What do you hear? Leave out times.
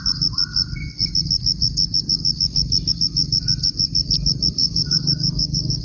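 Shrill insect chorus: a high, steady trill pulsing rapidly, dipping briefly now and then. Short bird chirps are scattered through it.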